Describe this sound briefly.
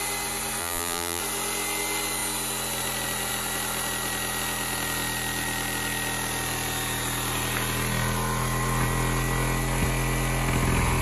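Erbauer ERS1100 corded reciprocating saw running continuously, its blade cutting through an old, tough timber sleeper.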